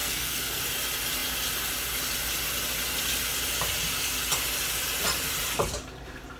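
Kitchen sink faucet running steadily while hands are washed under it, with a few light knocks near the end; the water shuts off abruptly about six seconds in.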